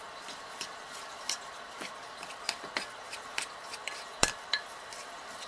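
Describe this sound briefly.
Metal spoon scraping and clinking against a ceramic mug while mixing a thick, crumbly cookie dough.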